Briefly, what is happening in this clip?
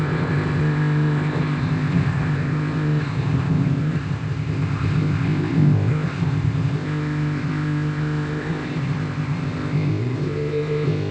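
Snowmobile engine running under way.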